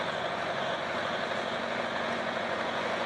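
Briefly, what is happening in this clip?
Leyland 482 tractor's four-cylinder diesel engine running steadily while pulling a plough.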